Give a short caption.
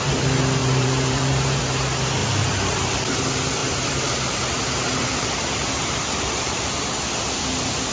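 Steady rushing of waterfalls pouring down an artificial volcano's rock face, an even noise with no breaks.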